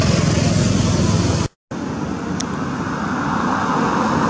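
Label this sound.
vehicle engine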